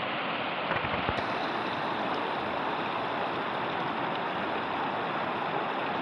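Fast river water rushing over rocks in shallow rapids, a steady even rush, with a few faint knocks about half a second in.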